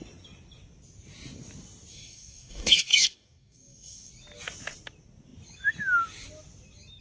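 Indian ringneck parakeets calling: two loud, harsh screeches about two and a half seconds in, then a few short clicks and a brief falling whistle.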